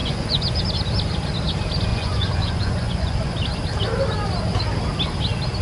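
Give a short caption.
Newly hatched chicken chicks peeping: short, high, falling peeps, often in quick runs, over a steady low hum.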